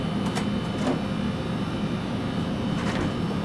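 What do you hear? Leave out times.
Upright ultra-low (−80 °C) lab freezer's door being unlatched, opened and shut. A few sharp clunks of the latch handle and door.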